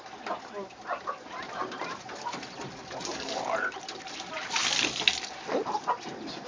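Silkie chickens making soft, scattered clucking calls, with a short burst of noise about four and a half seconds in.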